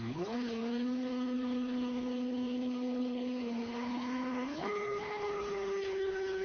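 Brushless electric motor and propeller drive of a Proboat Impulse 31 RC boat whining at speed, heard from on board over rushing water and spray. The pitch dips and climbs back near the start, holds steady, then steps up to a higher whine about four and a half seconds in as the throttle opens.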